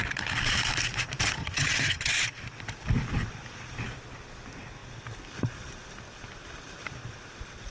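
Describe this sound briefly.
Wind buffeting the microphone over surf washing against jetty rocks.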